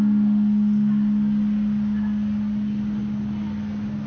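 Martin DCME acoustic guitar letting its last strummed chord ring out, the higher strings fading first so that one low note is left sounding, slowly dying away.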